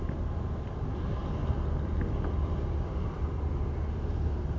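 A steady low rumble, with no voices.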